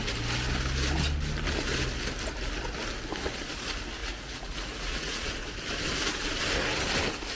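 Black plastic garbage bag rustling and crinkling close to the microphone as it is carried and handled, a dense run of crackles. A low steady hum sits underneath for about the first two seconds.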